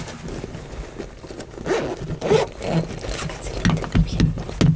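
Close-mic handling sounds as make-up items are rummaged through and picked up: scraping and rustling about two seconds in, then a few sharp knocks near the end.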